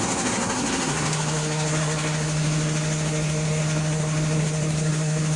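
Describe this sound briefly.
Semi truck's diesel engine running steadily at highway speed, heard inside the cab as a constant low hum.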